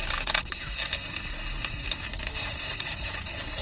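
Wire brush spinning in a drill, scrubbing rust and grime off a miter saw's metal bed: a steady hiss, louder for the first half second, with faint high squeaks near the end.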